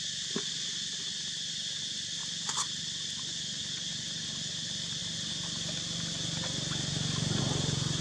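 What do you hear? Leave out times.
Steady high-pitched drone of an insect chorus.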